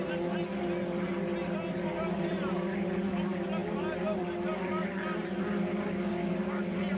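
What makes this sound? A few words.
hydroplane engine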